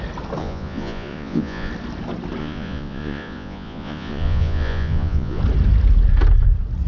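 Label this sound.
wind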